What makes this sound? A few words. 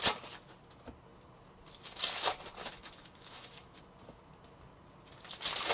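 foil wrapper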